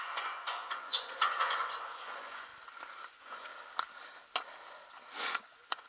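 Kona Cindercone mountain bike rolling downhill on tarmac: a steady tyre hiss with several sharp clicks and rattles from the bike.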